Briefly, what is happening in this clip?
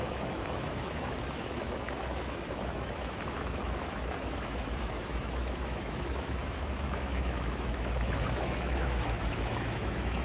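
Chunks of meat deep-frying in hot oil in a very large cooking pot: a steady sizzle with fine crackling, with a low rumble underneath.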